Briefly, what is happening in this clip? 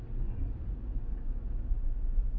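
Car driving on a residential street, heard from inside the cabin: a steady low road rumble.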